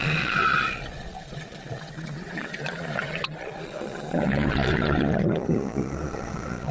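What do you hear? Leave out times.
Scuba breathing through a regulator underwater.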